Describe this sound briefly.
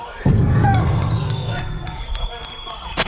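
Players and onlookers shouting and cheering over a touchdown.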